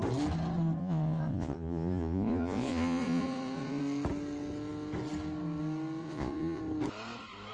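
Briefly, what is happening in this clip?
A car doing donuts or drifting: the engine revs up and down over and over while the tyres squeal against the pavement.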